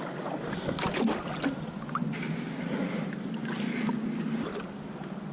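Orange plastic bucket handled at the water's edge and dipped into lake water: a short clatter of knocks about a second in, then steady water sloshing and lapping with a faint low hum underneath.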